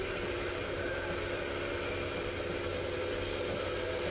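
Canister vacuum cleaner running steadily while its hose nozzle is worked over carpet: a constant motor hum with a rush of air.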